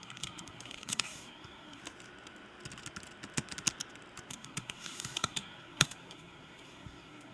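Typing on a computer keyboard: irregular key clicks, with one sharper, louder click about five and a half seconds in.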